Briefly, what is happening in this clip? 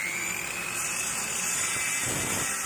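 Handheld electric circular saw spinning down after a cut.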